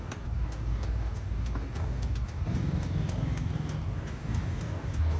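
A steady low mechanical hum, like an idling engine, that shifts pitch a few times, with light clicks and clinks scattered through it.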